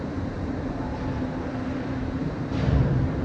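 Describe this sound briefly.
Ice-rink arena.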